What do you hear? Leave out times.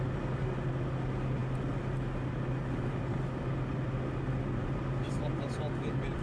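Car engine and tyre noise heard inside the cabin while driving on an asphalt road.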